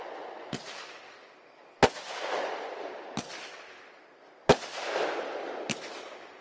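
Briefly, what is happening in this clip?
A 500g fireworks cake, Exploding Concussion, firing shot after shot.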